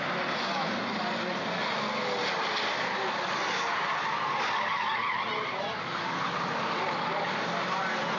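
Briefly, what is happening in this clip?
Engines of a pack of saloon stock cars racing together, revving up and down continuously as they lap the track.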